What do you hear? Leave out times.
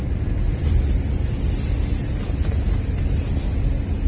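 An insect, cricket-like, keeps up one steady high-pitched note over a low rumble.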